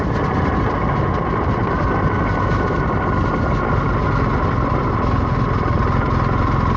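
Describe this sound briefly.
BMW R 1250 GS boxer-twin engine running on the move.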